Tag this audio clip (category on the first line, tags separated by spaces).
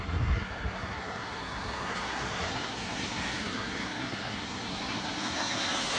Sound effects > Vehicles
car road tire